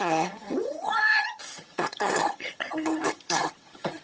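A baby blowing raspberries: several short, sputtering lip buzzes in the second half, after a voice slides upward in pitch about a second in.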